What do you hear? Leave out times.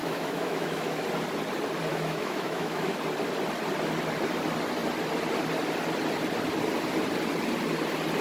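Carpet-drying air movers (centrifugal blower fans) running, a steady loud rush of air with a low hum under it, blowing across flood-soaked carpet.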